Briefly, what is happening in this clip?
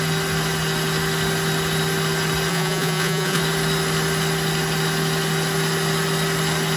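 Electric stand mixer running steadily on high speed, its wire whisk beating egg whites and cream of tartar into a meringue that is turning pale and frothy. A constant motor hum with a whirring whisk.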